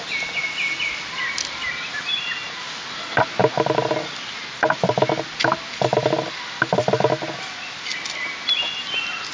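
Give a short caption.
Outdoor ambience with small birds chirping on and off throughout.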